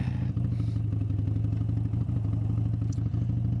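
Harley-Davidson Sportster 72's air-cooled V-twin running steadily under way at road speed.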